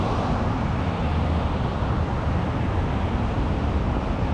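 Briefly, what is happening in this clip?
Road traffic on a rain-wet street: tyres hissing on the wet surface over a low engine rumble, swelling as vehicles pass.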